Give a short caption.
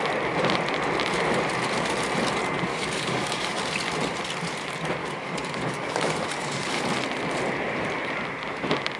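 Meitetsu 2000-series μSky electric train running at speed, heard from inside the car: a steady rolling rumble of wheels on rail.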